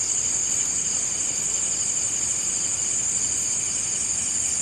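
Night-time insect chorus: a steady, shrill trilling at several high pitches at once, the highest the loudest, unchanging throughout.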